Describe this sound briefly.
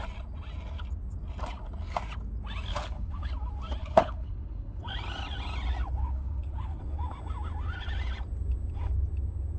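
Axial SCX24 Bronco micro RC crawler's small electric motor and gear drive whining, rising and falling with the throttle as it crawls slowly over rocks. The tyres and chassis give scattered clicks and knocks on the stone.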